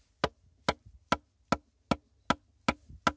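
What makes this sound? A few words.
digging stick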